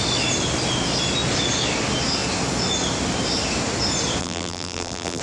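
A pair of small black birds chirping, a quick scatter of short high chirps that the uploader takes for a male courting his mate. Steady background noise runs underneath.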